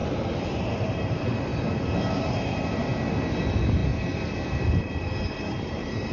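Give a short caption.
Jet aircraft running close by: a loud, steady rushing noise with several high whining tones held constant throughout.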